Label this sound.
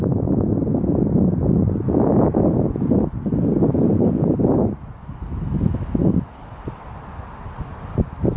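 wind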